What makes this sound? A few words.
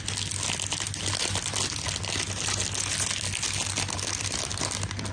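snack wrapper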